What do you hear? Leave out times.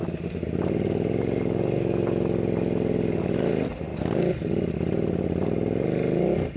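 KTM 950 Super Enduro's V-twin engine running as the bike is ridden along rough singletrack, its pitch rising and falling with the throttle, with occasional knocks.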